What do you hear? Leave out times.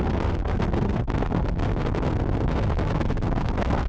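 Steady, loud wind rush over a helmet-mounted camera's microphone on a motorcycle at highway speed, with the motorcycle's engine running underneath.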